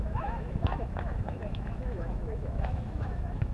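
Distant, indistinct voices of several people talking and calling across open sand courts, with a few short sharp knocks over a steady low rumble.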